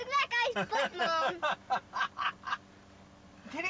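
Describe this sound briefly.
Indistinct talking inside a car, in short stretches, some of it in a high voice, over a faint steady low hum.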